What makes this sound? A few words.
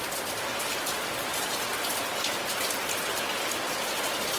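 rain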